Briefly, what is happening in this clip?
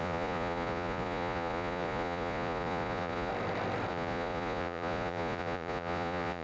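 Steady background noise with a faint high whine and no distinct events.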